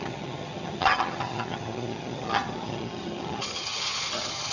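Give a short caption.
Hydraulic pipe bender running with a steady hum while it bends steel exhaust tubing.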